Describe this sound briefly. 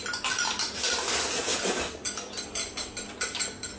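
Metal spoons clinking and scraping inside small glass cups as corn soup is stirred and spooned up, with chopsticks tapping a plate, in irregular light clicks throughout.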